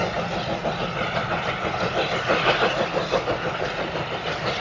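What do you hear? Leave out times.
Steam locomotive running with a quick rhythmic beat.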